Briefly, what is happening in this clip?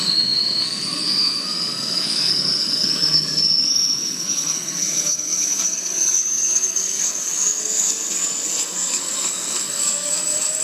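Kaman K-MAX helicopter's turboshaft engine running up on the ground, its rotors turning.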